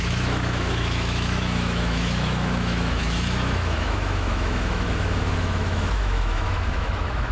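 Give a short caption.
Commercial lawn mower engine running steadily, loud and close, as the mower is driven up into an enclosed trailer.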